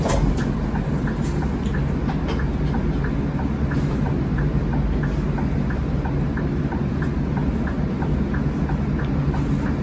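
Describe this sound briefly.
Scania K410EB coach's rear-mounted 13-litre straight-six diesel idling steadily, heard from inside the passenger cabin while the coach stands in traffic.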